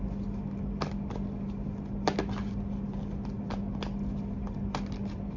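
Tarot cards being shuffled by hand, giving a series of irregular soft clicks and snaps as the cards slide and strike each other, over a steady low hum.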